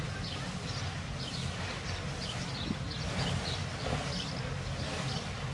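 Electric inflation blower of an inflatable bouncy castle running steadily: a constant low hum with a rushing noise, as it keeps the castle inflated.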